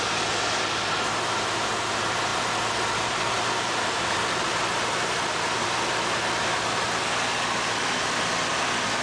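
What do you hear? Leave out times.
Cessna 172N's four-cylinder Lycoming engine and propeller running steadily in flight, heard inside the cabin as an even drone mixed with airflow noise.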